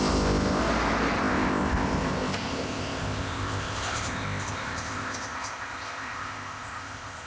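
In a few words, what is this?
vehicle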